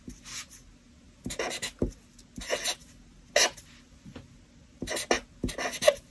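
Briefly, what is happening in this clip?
Sharpie pen writing on paper: faint, short scratchy strokes in separate groups, with pauses between the figures.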